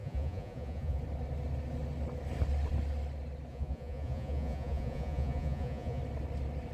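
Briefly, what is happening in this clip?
Diesel engine of a FAW JH6 tractor-trailer droning steadily with road noise, heard from inside the cab while cruising under a heavy load.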